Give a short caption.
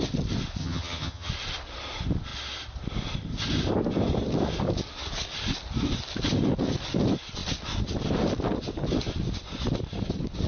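Irregular thuds and gusts of a person moving quickly on foot across rough grassy ground, with wind and rubbing on a head-worn camera's microphone and many scattered sharp clicks.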